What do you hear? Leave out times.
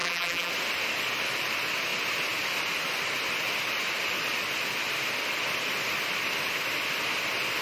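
Water cascading down a stepped weir, a loud, steady rush of spilling water.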